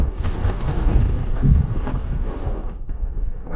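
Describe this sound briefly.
Dirt bike moving slowly over grassy, bumpy ground.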